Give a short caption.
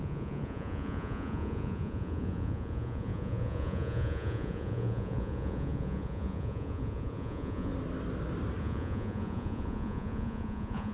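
Motorcycle engine running under way through city traffic.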